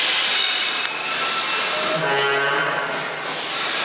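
R46 subway trains standing at an underground station platform, giving a steady, loud din. About two seconds in, a low, steady drone comes in from the trains.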